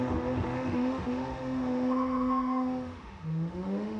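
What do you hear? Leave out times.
BMW E30 325i's straight-six engine held at steady high revs in a burnout, rear tyres spinning and squealing.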